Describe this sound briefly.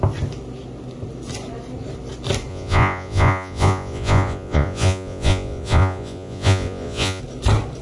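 Large kitchen knife chopping spring onions and leafy herbs on a thick round wooden chopping block.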